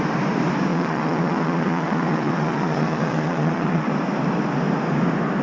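Steady outdoor background noise, an even low hiss and rumble with no distinct events.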